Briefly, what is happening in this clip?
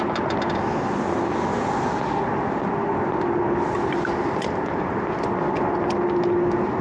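A steady hiss from a flameless heating pack reacting with water under a food container.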